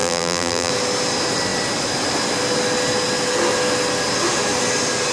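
DF plastic extruder line for ball pen tubes running: a steady, loud machine noise with a constant whine over it.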